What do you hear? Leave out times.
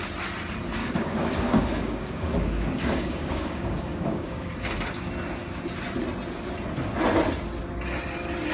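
Hydraulic scrap metal shear and excavator running steadily, with repeated clanks and stretches of crunching as scrap car-body metal is dropped and pushed into the shear's hopper and cut.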